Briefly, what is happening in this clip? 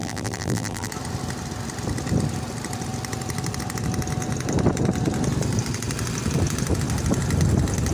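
Small motorcycle engines running steadily while riding along in a group, with wind and road noise on the microphone.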